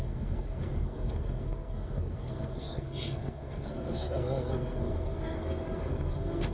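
Car driving slowly up a steep, narrow road, heard from inside the cabin: a steady low engine and tyre rumble, with a few brief light knocks or rattles about halfway through.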